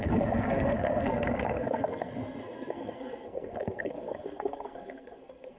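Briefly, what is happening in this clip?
Scuba regulator breathing underwater.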